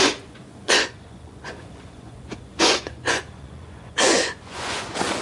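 A woman sobbing, in short breathy gasps a second or so apart, with longer shaky sobs near the end.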